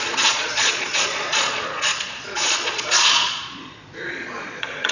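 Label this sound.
ratchet wrench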